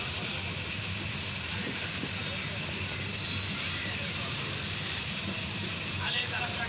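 Kurigram Express passenger train running at speed, heard from aboard: a steady rushing running noise with a low hum underneath.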